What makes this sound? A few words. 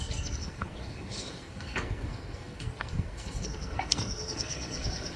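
bird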